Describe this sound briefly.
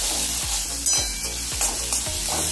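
A metal spoon stirring and scraping fried coriander stuffing around a steel kadhai.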